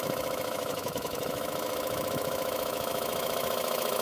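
The Stuart steam engine of a model steam boat running on test out of the water: a steady, fast, even mechanical beat with a hiss of steam over it.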